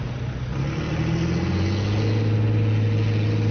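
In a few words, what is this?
tractor engine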